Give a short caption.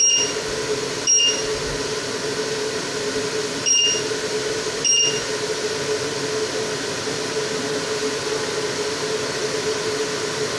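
Touch controls of an electric glass-ceramic cooktop beeping as they are tapped.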